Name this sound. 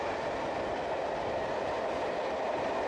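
freight train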